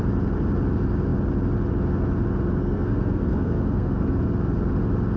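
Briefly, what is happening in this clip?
Robinson R22 helicopter's piston engine and rotors running steadily, a loud constant drone with a strong low hum and no change in pitch.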